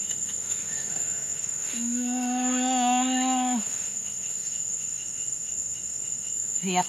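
Insects drone steadily on one high note throughout. A person's voice holds a single note for about two seconds near the middle, and a short rising-and-falling vocal sound comes near the end.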